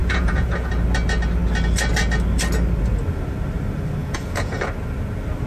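Run of small sharp metal clicks and taps as a stainless pot is settled on a single-burner propane camp stove and the burner is worked, with two sharper clicks near the end as it is lit. A low steady hum underneath stops about two and a half seconds in.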